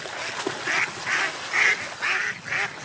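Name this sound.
duck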